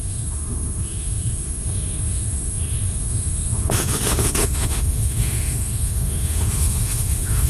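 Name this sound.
machete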